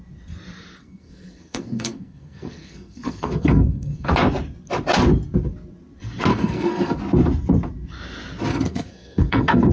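Beech door stiles and rails knocking and clattering on a workbench as they are turned over and shifted by hand: a run of sharp wooden knocks in irregular clusters, with a longer rough stretch of wood rubbing on wood about six seconds in.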